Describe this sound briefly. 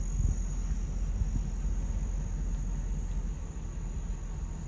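Low, steady rumble of a car rolling slowly, heard from inside the cabin, with a steady high chirring of insects outside.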